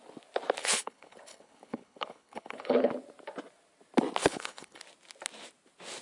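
Kittens scrambling around a carpeted scratching-post house on a wooden floor: irregular scuffs, scratches and light knocks, with louder rustling bursts about half a second in and again around four seconds in.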